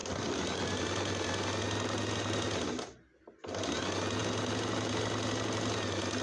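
Electric sewing machine stitching fabric at a steady speed. It stops briefly about three seconds in, then runs again.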